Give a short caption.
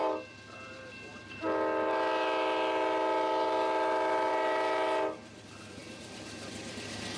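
Multi-tone diesel locomotive air horn on an Amtrak passenger train sounding a short blast.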